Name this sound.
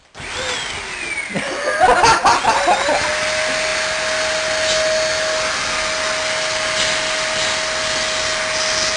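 hot-air blower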